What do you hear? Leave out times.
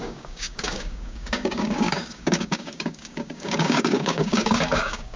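Hand tools and metal parts being handled during work under a car.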